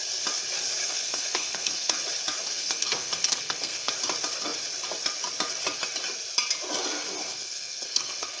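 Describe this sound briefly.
Browned onions and a garlic, ginger, poppy seed and red chilli paste frying in oil in a pan, sizzling steadily while being stirred, with a few sharp knocks of the spatula against the pan.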